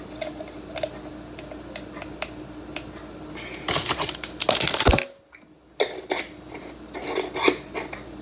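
Spice jars, lids and metal measuring spoons handled at a kitchen counter: light scattered clicks and taps, with a louder clatter about three and a half to four and a half seconds in. The sound cuts out completely for about half a second just after it.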